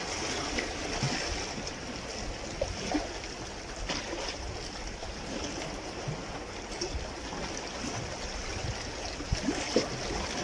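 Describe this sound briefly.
Small sea waves lapping and splashing against shoreline rocks, an irregular watery sloshing with occasional louder splashes.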